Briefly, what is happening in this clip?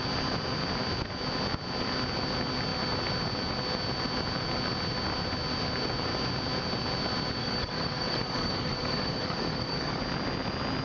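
Radio-controlled model airplane in flight, heard from its onboard camera: the motor and propeller run steadily with a high whine that shifts slightly up and down in pitch a few times, over a constant rush of air.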